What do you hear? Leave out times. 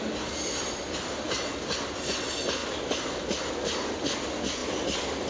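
Norfolk Southern autorack freight train rolling past: a steady rumble of steel wheels on rail.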